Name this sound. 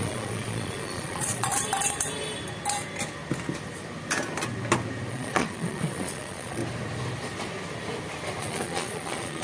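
egg whisking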